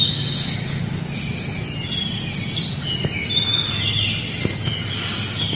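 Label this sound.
birds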